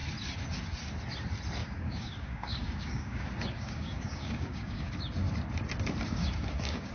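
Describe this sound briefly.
Small birds chirping in short, repeated calls over a low, steady rumble.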